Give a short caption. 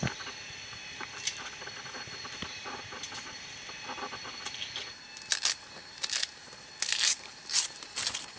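Thin plant stems being peeled and snapped by hand.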